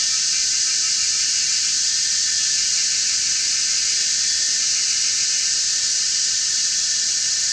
水上巷 桃米里, Nantou County - Cicadas cry
Cicadas cry, Frogs chirping, Insects called
Zoom H2n MS+XY